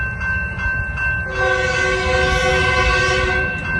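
Horn of an approaching Metrolink train, likely its F125 locomotive. It sounds one held chord of about two seconds, starting about one and a half seconds in and cutting off near the end. Underneath it, the grade-crossing warning bell rings steadily over a low rumble.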